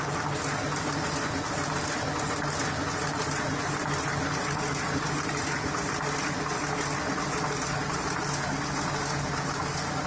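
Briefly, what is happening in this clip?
Heidelberg sheet-fed offset printing press running: a steady mechanical hum of several fixed tones with a fine, continuous clatter of clicks.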